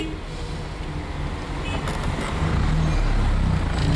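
A car horn blast that cuts off just after the start, then road traffic noise with a low engine rumble that grows louder in the second half.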